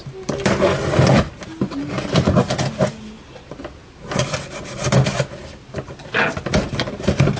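Cardboard delivery box being opened by hand: the packing tape slit with a utility cutter and the flaps pulled up, in several short bursts of scraping and rustling.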